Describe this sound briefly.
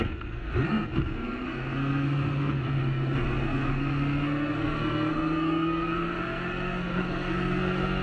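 Formula Predator's single-seater's Honda Hornet motorcycle engine, heard from on board, running hard under acceleration. The engine note climbs in pitch and drops abruptly at each gear change.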